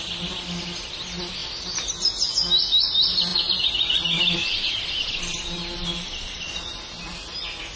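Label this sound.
insect and birds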